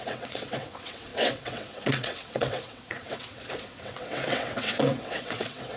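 Spatula stirring a glue and shaving-foam slime mixture in a plastic bowl: irregular scrapes and taps against the bowl, with a sharp knock about five seconds in.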